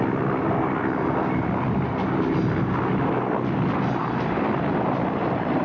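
Mi-24 attack helicopter in flight: steady rotor and turbine noise that starts abruptly about a third of half a second in.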